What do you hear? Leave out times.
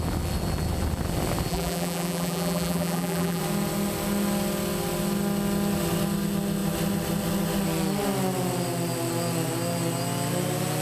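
DJI Phantom quadcopter's electric motors and propellers buzzing steadily, heard from the camera mounted on the drone.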